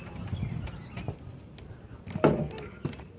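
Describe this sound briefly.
A house's front door being handled and opened: a few clicks and knocks.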